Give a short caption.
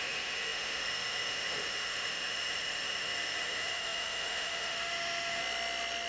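Eggs cracked one at a time into a heat-resistant glass mixing bowl: a few sharp knocks and small clicks, one ringing briefly like glass.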